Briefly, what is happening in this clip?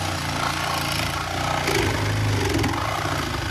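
Cordless reciprocating saw running continuously as its blade cuts through a fiberglass boat hull.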